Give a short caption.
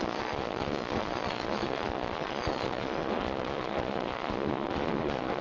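A fireworks barrage going off without pause: dense, loud crackling and banging from rockets rising and bursting.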